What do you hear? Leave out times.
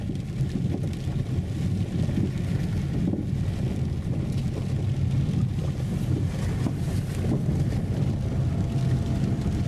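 Steady road and engine noise of a car driving, heard from inside the cabin.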